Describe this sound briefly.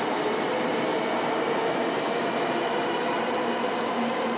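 A 700 series Shinkansen train pulling out and accelerating past on the platform: the cars roll by with a loud rushing sound while the electric drive's whine climbs steadily in pitch.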